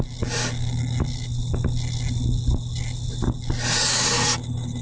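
Stylus tapping and clicking on a tablet as words are handwritten: irregular single clicks over a steady low electrical hum, with a brief rush of noise about four seconds in.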